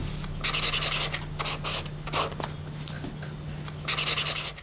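Red pen scratching across paper in short strokes, with a quick run of scribbling strokes near the end, over a faint steady hum.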